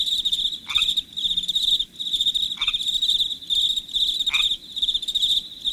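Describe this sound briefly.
Steady, high-pitched trilling of a cricket chorus, with about a dozen short whistles sliding downward at irregular intervals.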